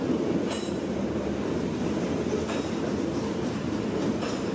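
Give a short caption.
A freight train of covered hopper cars rolling past: a steady rumble of steel wheels on rail, with scattered clicks as the wheels cross rail joints.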